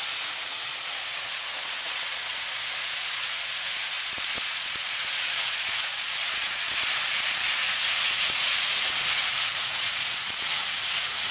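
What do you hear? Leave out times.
Floured sea bass fillets sizzling in hot oil and freshly poured white wine in a frying pan, a steady high hiss as the wine boils off.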